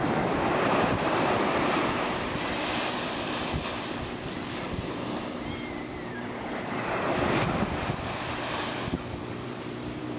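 Small waves breaking and washing up a sandy beach, the rush of surf swelling twice, about a second in and again about seven seconds in.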